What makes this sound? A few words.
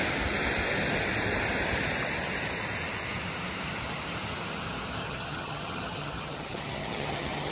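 wind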